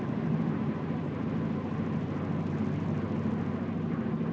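Cabin noise of a 2007 Subaru Impreza at highway speed: a steady, heavy, deep drone and vibration from the car's running gear, worse with speed. The driver's first suspicion is loose wheel nuts.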